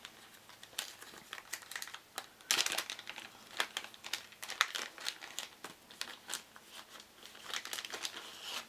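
Plastic shrink-wrap on a pack of game cards crinkling and tearing as it is unwrapped: irregular crackles, with louder bursts about two and a half and four and a half seconds in.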